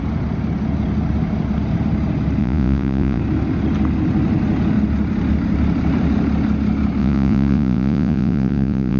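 Deleted 6.7 Cummins diesel of a lifted Ram dually running at low speed as the truck rolls closer, a steady low drone that gets a little louder in the second half.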